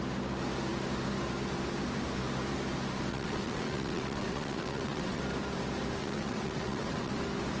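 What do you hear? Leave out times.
JCB 3DX backhoe loader's diesel engine running steadily while working.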